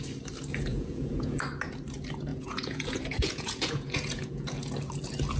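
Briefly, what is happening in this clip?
Hands handling raw chicken pieces and fruit on a stainless steel plate: wet squishing with scattered sharp clicks.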